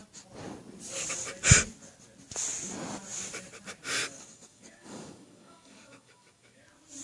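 Dog sniffing right at the phone's microphone in short snuffling bursts, with a single loud knock a little under two seconds in.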